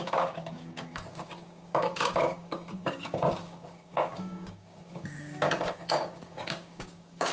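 Steel screwdriver prying and scraping at an old door lock's metal faceplate in the edge of a wooden door: irregular metal clinks and scrapes.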